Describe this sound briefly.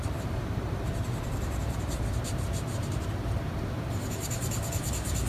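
Black felt-tip marker colouring in small shapes on paper.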